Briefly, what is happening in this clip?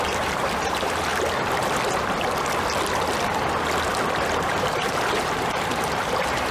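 Shallow river running over a bed of stones and pebbles: a steady babbling and rushing of water.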